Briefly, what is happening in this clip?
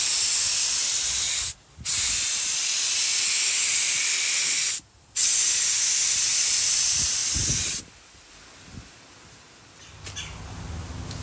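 Paint spray gun spraying in three long bursts with two brief pauses between them, a loud steady hiss.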